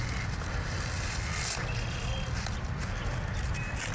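Scissors snipping through wild garlic stems: three short, sharp snips, the last near the end, over a steady low outdoor rumble.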